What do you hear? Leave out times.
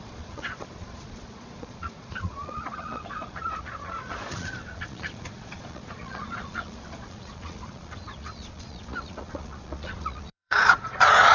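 Gamefowl chickens clucking in short, soft calls while they feed.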